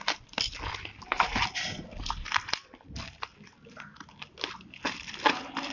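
Plastic packaging and bubble wrap crinkling and crackling irregularly as hands work at it, with scissors cutting through the plastic courier bag.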